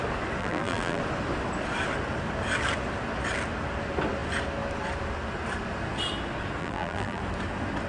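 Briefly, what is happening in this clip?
Kobelco SK200 hydraulic excavator's diesel engine running steadily as the machine works its bucket, with a few short knocks and clanks along the way.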